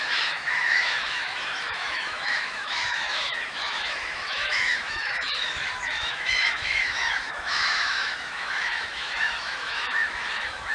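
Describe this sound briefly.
Black-headed gull colony calling: a dense, unbroken chorus of many overlapping calls.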